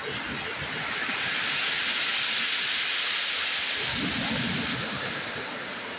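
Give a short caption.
Sea waves breaking on a pebble beach and around steel pier piles, each wave crashing in and washing back with a hiss.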